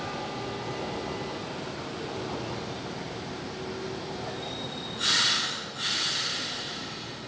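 São Paulo Metro Line 1 train at the station platform, a steady rumble of the train running. About five and a half seconds in come two short, loud bursts of hissing air, one right after the other.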